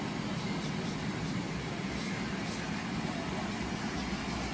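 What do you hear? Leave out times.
Freight train of loaded car-carrier wagons rolling past at the platform: a steady rumble of steel wheels on the rails.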